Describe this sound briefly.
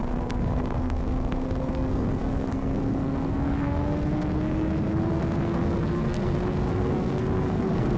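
1000cc superbike engine heard from the saddle while riding.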